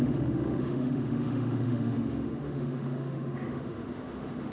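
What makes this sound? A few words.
car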